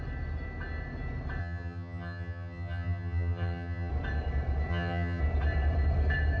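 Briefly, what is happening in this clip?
Passenger train passing.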